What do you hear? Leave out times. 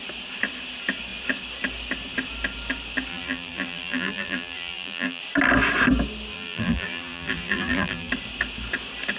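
A bicycle rolling off and picking up speed.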